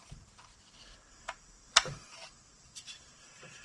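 Hands handling a plastic RV waste tank valve assembly: a few light clicks and taps of plastic parts, the sharpest about two seconds in.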